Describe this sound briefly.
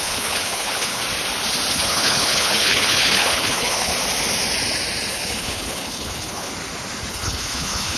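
Steady rush of falling water from a small garden waterfall.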